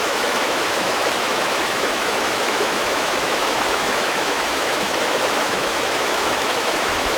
Sound effects > Natural elements and explosions
250712 01h27 ish Esperaza River middle bridge - Perpendicular to the rapids - MKE 600
Subject : Recording of the rapids 2-3m downstream of the middle bridge (Pont de Perpignan) in Esperaza. recording perpendicular to the flow of water. Sennheiser MKE600 with stock windcover P48, no filter. Weather : Clear sky, little wind. Processing : Trimmed in Audacity.